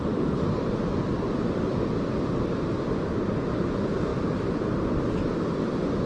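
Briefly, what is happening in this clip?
Steady rush of river water flowing.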